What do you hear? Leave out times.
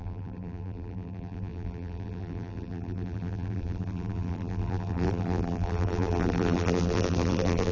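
Passenger train arriving behind a Taurus electric locomotive.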